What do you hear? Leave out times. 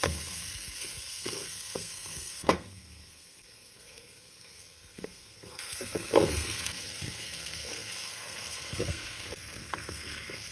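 Kitchen prep and frying: a knife chopping shallots on a wooden cutting board in a run of quick, even strokes, and diced potatoes sizzling in a pot with a steady hiss while a wooden spoon stirs and knocks against it.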